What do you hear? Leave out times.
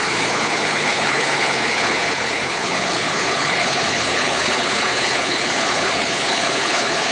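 Mudry CAP 10B's four-cylinder Lycoming engine and propeller heard from inside the cockpit: a loud, steady drone mixed with airflow noise, its low note shifting slightly a few times.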